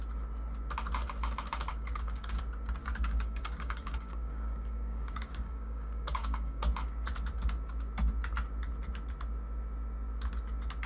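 Typing on a computer keyboard in several short runs of keystrokes, over a steady low hum.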